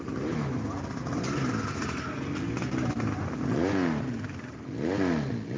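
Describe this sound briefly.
Sidecar motocross outfits' engines revving as they pass at low speed.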